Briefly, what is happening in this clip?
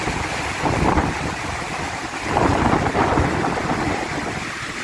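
Muddy flood water of the Marpha Khola and Kali Gandaki rushing in a steady roar, a heavy flow laden with mud and silt.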